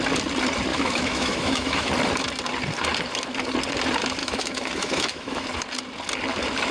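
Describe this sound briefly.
Mountain bike riding over rough, rocky dirt singletrack, heard from a camera on the rider: continuous tyre crunch on gravel with the constant clatter and rattle of the bike and camera mount over stones, a steady hum underneath.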